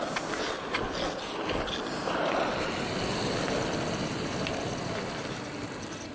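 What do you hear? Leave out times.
Skateboard wheels rolling over wet asphalt.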